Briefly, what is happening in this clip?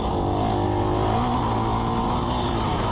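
Dirt bike engine running hard while ridden, its revs rising and falling over and over as the throttle is worked.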